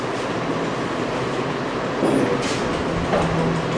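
Steady, fairly loud background hiss with a faint low hum, with two brief soft rustles a little after two seconds and a little after three seconds in.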